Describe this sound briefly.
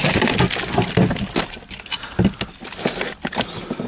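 Plastic bags crinkling and rustling as gloved hands rummage through a cooler, with irregular knocks and crackles of its contents, including a bag of ice, being shifted.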